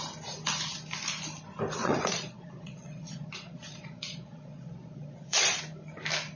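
Packaging and plastic crinkling and rustling in short bursts as a product is unpacked by hand, with one sharp click about five seconds in.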